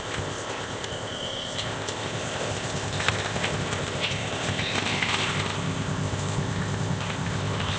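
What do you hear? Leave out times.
Steady low engine rumble of a vehicle running, with a few short clicks and crackles over it.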